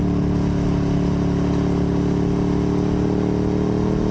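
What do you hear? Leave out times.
Ducati 1098's L-twin engine and underseat exhaust running under steady throttle at riding speed.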